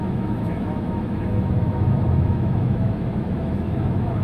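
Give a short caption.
Steady low rumble of a car heard from inside its cabin while it sits stationary.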